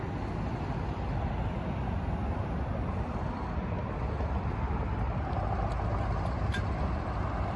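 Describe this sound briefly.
Steady road traffic noise from cars at a busy intersection beside a freeway.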